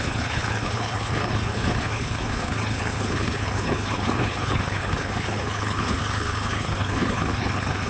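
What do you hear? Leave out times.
Yamaha Serow trail bike's single-cylinder four-stroke engine running while under way, with road and wind noise.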